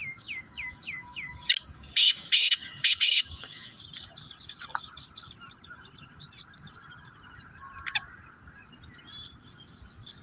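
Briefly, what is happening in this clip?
Male black francolin calling.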